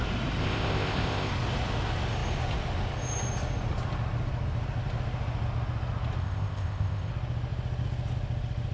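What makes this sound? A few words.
motorcycle engine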